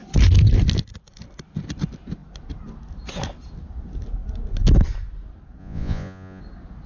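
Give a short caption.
French bulldog snuffling and bumping about right at the camera: a few short, close scuffing bursts.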